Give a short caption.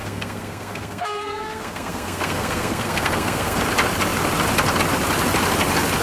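Snowplow locomotive driving through deep snow: a steady low engine drone under the rushing noise of snow being thrown off the plow.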